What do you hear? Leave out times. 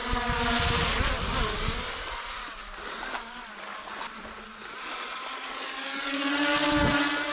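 Quadcopter drone's propellers whining as it flies back in on low battery.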